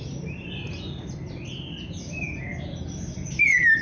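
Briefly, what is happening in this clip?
Oriental magpie-robin (kacer) singing.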